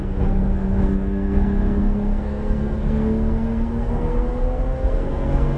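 Porsche 911 GT3 RS flat-six engine heard from inside the cabin, pulling under full acceleration with its pitch rising steadily. Near the end an upshift drops the pitch before it starts climbing again.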